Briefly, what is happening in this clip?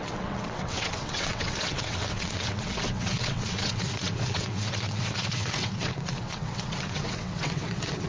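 Close handling noises.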